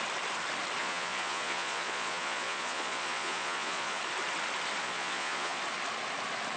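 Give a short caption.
Water from a small hot-spring-fed waterfall cascading over rocks: a steady, even rush and splash of falling water.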